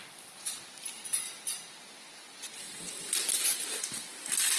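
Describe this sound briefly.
Ferret moving in a fabric pet carrier and stepping out onto a wooden floor.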